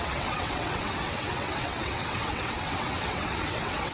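Suruli Falls waterfall pouring over a rock ledge into the pool below, a loud steady rush of falling water. It drops slightly in level just before the end.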